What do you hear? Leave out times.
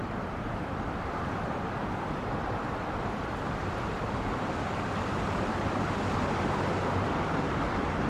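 Road traffic noise.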